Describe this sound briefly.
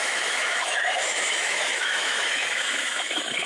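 Steam cleaner blasting steam through a single-hole nozzle at a little under half pressure.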